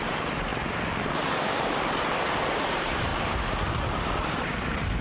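Sea surf washing onto a sandy beach: a steady rushing noise.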